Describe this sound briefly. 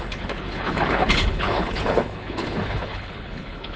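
Ford Ranger pickup jolting along a rough, rocky dirt trail: a low rumble with crunching and clattering from the tyres and suspension.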